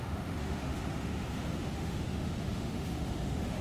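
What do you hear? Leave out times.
Rough surf breaking and washing up a sandy beach, with wind rumbling on the microphone.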